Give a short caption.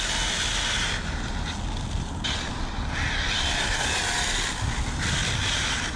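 1/8-scale Arrma Kraton EXB RC truggy running, its brushless motor whining high over the rush of its tyres, the throttle coming on and off in several bursts.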